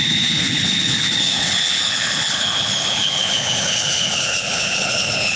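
B-52H Stratofortress's eight Pratt & Whitney TF33 turbofan engines on a low pass: loud jet engine noise with a high whine that slowly falls in pitch as the bomber goes by.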